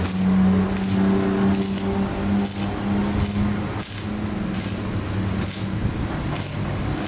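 Stick (arc) welding on a square steel-tube frame: a continuous crackling hiss from the electrode arc, broken by frequent sharp pops, over a steady low hum.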